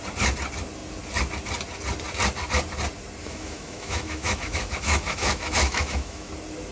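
A halved tomato grated on a stainless-steel box grater: a run of short, irregular scraping strokes, a few a second, that stop about a second before the end.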